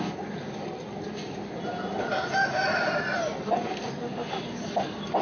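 A rooster crows once, a drawn-out call about two seconds in, then gives three short, sharp clucks toward the end.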